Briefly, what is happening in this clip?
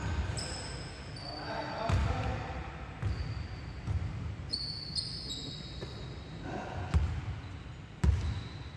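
Basketball dribbled on a hardwood gym floor.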